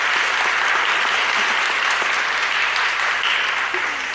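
Studio audience applauding, a dense clatter of many hands that begins to die away near the end.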